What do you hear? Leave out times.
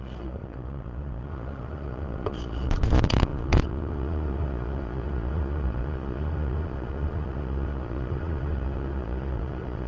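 Steady low rumble of engine and road noise inside a truck cab cruising at highway speed.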